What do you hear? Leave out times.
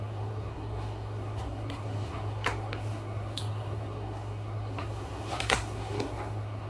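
Room tone: a steady low hum.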